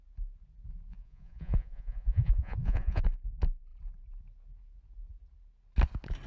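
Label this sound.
kayak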